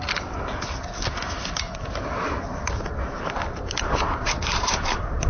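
Footsteps through dry grass and stubble, with scattered light clicks and rattles from a carried Browning shotgun being handled, and a few heavier steps near the end.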